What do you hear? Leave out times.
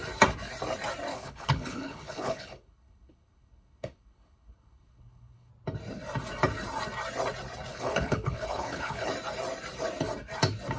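Scraping and rubbing in a frying pan as a thin film of oil is spread over it, with a few sharp knocks of a utensil on the pan.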